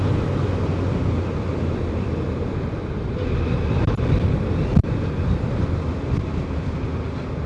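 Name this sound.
motorcycle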